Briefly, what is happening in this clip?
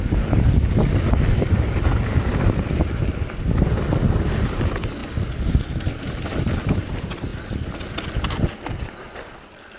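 Mountain bike riding a rough trail: tyres rolling over dirt and rocks, the bike rattling over bumps, and wind buffeting the microphone.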